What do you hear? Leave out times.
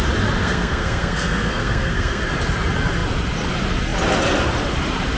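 City street traffic: a steady rumble of passing cars.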